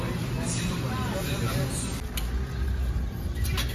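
Indistinct voices over a steady low rumble, with a few short clicks near the end.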